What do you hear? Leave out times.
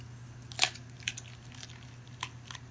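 A dog chewing a raw chicken leg quarter, with a few sharp crunches of bone.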